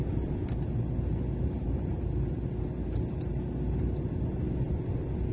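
Lorry's diesel engine running with a steady low rumble, with a faint steady hum and a few light clicks.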